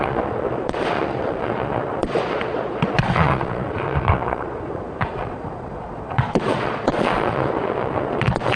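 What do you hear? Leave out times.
Professional 1.3G aerial firework shells, up to 6 inches, being fired and bursting in a rapid, irregular series of sharp booms, each trailed by a rumbling echo.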